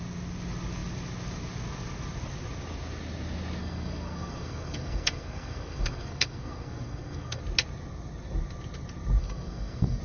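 PDQ ProTouch Tandem soft-touch car wash working over the car, heard from inside the cabin: a steady machine hum and rush of water and brushing, with a few sharp ticks around the middle as the brushes sweep the glass.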